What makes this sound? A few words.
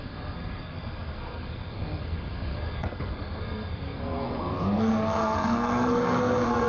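catcher's mitt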